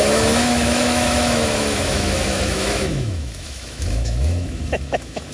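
Rock crawler buggy's engine revving hard as it climbs a rock ledge: the revs rise, are held high for a few seconds with a rushing hiss over them, then drop, followed by three short blips of throttle.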